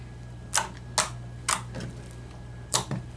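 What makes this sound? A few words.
slime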